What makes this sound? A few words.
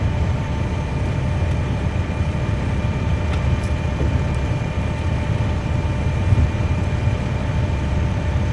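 vehicle engine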